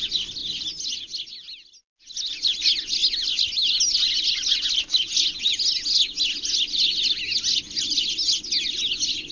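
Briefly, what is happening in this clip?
Dense chorus of many small birds chirping and twittering over a low steady background hum.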